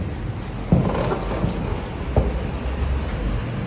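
A few soft knocks and thumps from someone walking with a handheld phone, the loudest about a second in, over a low room rumble.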